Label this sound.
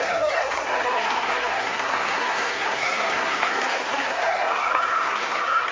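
audience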